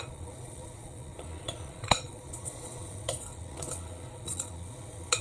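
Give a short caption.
Metal spoon scraping thick banana bread batter out of a glass mixing bowl, with irregular clinks of spoon on glass.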